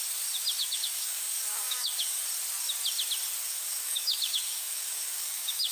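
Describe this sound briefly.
Insects in a meadow: a steady high-pitched drone.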